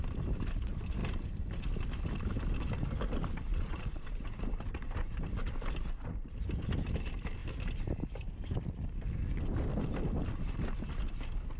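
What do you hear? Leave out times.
Wind rushing over the camera microphone together with the clatter of a mountain bike riding fast over a rough dirt and rock trail.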